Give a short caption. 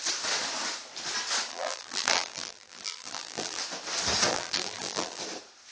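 Cardboard shipping box being pulled and torn away from a boxed air compressor: irregular rustling, scraping and tearing of cardboard.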